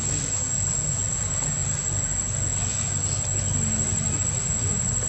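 Steady high-pitched insect drone over a low background rumble.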